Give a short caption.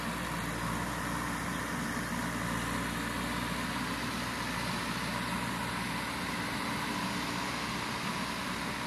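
JCB backhoe loader's diesel engine running steadily under load as the machine pushes soil with its front bucket, growing gradually fainter as it moves off.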